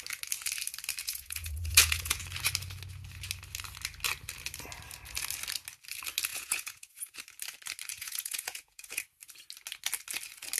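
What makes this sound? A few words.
booster pack wrapper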